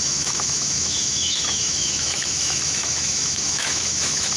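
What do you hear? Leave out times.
Insects keep up a constant high-pitched buzz. Over it come scattered sharp snaps and rustles as dry twigs are handled and laid over a small kindling fire.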